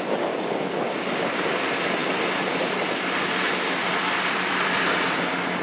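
Kubota rice combine harvester running steadily while it cuts and threshes lodged rice: a constant engine hum under an even mechanical noise.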